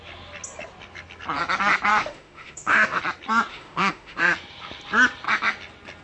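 Hen ducks quacking loudly in repeated runs of harsh calls, a few a second, loudest in the middle. It is the agitated quacking of nesting hens off their nests for water, which they are upset about.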